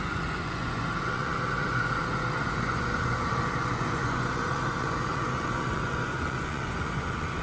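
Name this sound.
car engine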